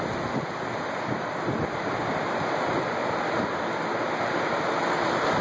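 Steady rush of violent tornado wind, an even noise with no pauses, with gusts buffeting the microphone now and then.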